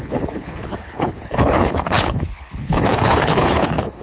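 Wind blowing across the microphone in loud, uneven gusts, with a brief lull about two and a half seconds in.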